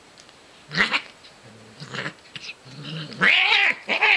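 Siamese cat vocalizing during play with a feather toy: a few short calls after about a second, then a longer, louder call about three and a half seconds in that rises and falls in pitch.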